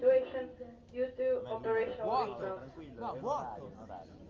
Easyjet Flight 4678 from Milano Malpensa Terminal 2
Along with about 60 other flights that day, also no. 4678 was cancelled, causing uprise among the passengers. mobility is sacred...